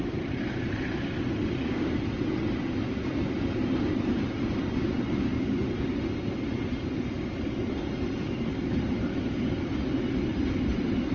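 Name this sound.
freight train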